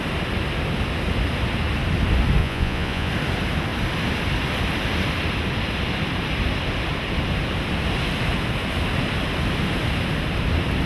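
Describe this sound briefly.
Sea surf rushing and breaking in a steady wash, with low wind rumble on the microphone.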